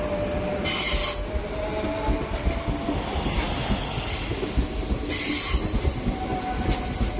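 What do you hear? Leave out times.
Renfe Series 447 electric commuter train running past and away.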